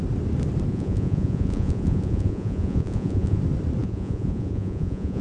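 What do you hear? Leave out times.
Cabin noise at the rear of a fully loaded Boeing 747-200 airliner at takeoff power: a steady low rumble of engines and airflow as the jet rotates and lifts off the runway.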